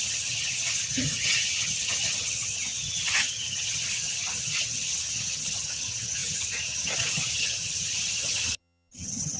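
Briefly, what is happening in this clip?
Forest ambience: a steady high-pitched insect drone with scattered faint clicks and a few short chirps.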